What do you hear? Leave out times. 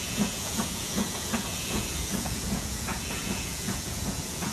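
Steam locomotive 80078, a BR Standard Class 4 2-6-4T tank engine, working steadily under way.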